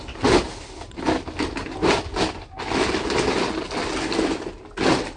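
Rustling and crinkling from something being handled: a run of short crackles, with a louder one about four and a half seconds in.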